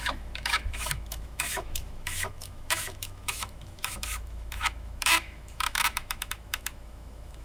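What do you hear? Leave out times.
Strips of rattan cane rubbing and scratching as fingers work them through a hand-woven cane chair seat.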